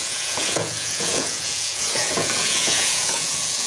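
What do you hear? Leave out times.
Diced potatoes and tinda (round gourd) frying in masala in a metal pot, sizzling steadily, while a metal spoon stirs them and scrapes and knocks against the pot with repeated short clicks.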